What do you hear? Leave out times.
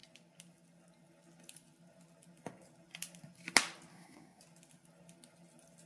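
Wood fire crackling in a stove: irregular sharp pops and snaps, a few of them loud, over a steady low hum.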